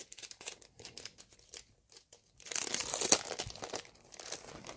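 Clear plastic packaging of a sheet of adhesive pearls crinkling as it is handled. There are light rustles and ticks, with a louder burst of crinkling about three seconds in.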